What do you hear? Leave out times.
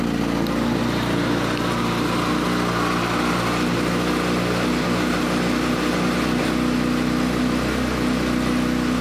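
2006 Honda CBR600RR inline-four engine, fitted with an aftermarket Jardine exhaust, idling steadily.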